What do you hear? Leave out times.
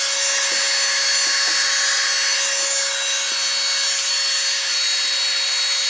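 Electric heat gun running steadily, a constant airy hiss of blown air with a steady hum from its fan motor. It is heating a 32 mm plastic plumbing pipe to soften it for forming.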